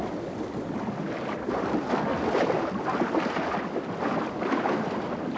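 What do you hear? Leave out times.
Sea water splashing and churning hard at the surface beside a boat as a great white shark thrashes, a continuous rough rush with irregular surges.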